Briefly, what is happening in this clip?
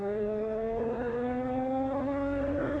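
Kawasaki superbike's inline-four engine pulling under throttle.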